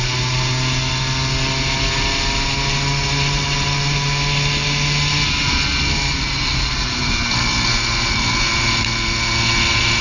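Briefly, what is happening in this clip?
Go-kart engine heard from on board at racing speed, its pitch climbing slowly along the straights and falling away into the corners, over and over.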